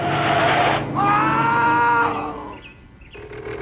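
A heavy truck running with a rushing noise, then about a second in a truck air horn sounds one long blast, a chord of several steady tones held for about a second. The sound then drops away almost to quiet.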